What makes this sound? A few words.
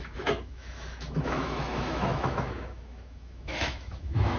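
drawer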